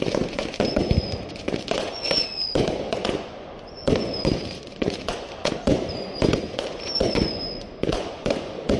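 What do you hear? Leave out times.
Aerial fireworks going off in a rapid, continuous run of sharp bangs.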